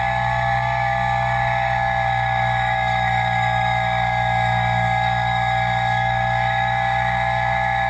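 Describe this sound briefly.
Motors and propellers of an RC aircraft, heard from the GoPro mounted on it: a steady whine with a low hum beneath, its pitch wavering slightly as the throttle shifts.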